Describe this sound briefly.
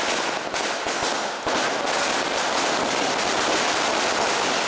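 A string of firecrackers going off in a dense, rapid crackle that keeps on without a break.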